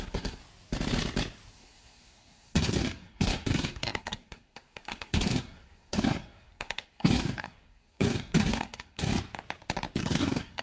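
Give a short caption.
Fireworks firing from the ground: a rapid series of bangs.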